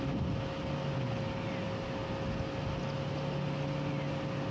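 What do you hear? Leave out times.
Outdoor background noise.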